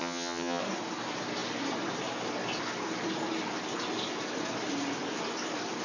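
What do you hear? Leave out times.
Steady rush of running water from the aquarium's water circulation, with a faint low hum underneath and small scattered high ticks.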